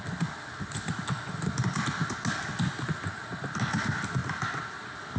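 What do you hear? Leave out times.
Typing on a computer keyboard: faint, irregular runs of key clicks with short pauses between them.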